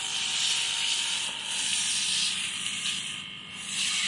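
Steady hiss of a water jet from a Proffix 12 V DC portable pressure washer's spray gun, spraying onto a car's bodywork.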